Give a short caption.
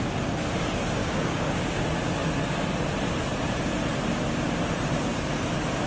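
Mercedes-Benz Arocs street sweeper truck at work.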